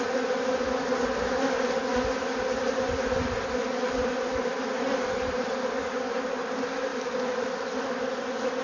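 Honeybees buzzing around a hive in a steady, continuous hum, stirred up after being shaken off the frames.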